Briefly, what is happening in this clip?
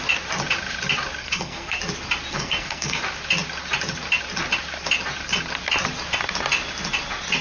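Ross yoke low-temperature Stirling engine running slowly on a mug of hot water, giving a faint, regular ticking as it turns, with an occasional louder click.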